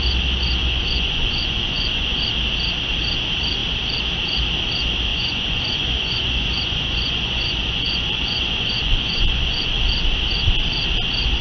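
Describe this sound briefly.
Steady chorus of night insects: a continuous high cricket trill.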